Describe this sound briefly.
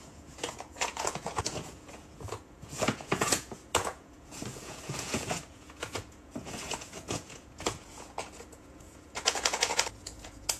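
Packaging and small plastic items being handled and opened: irregular rustling, crinkling and clicking with taps of hard plastic.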